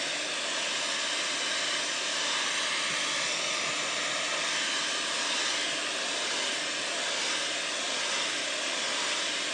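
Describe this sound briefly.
Electric mixer running steadily at speed, whisking heavy cream and sweetened condensed milk to thicken a no-churn ice cream base.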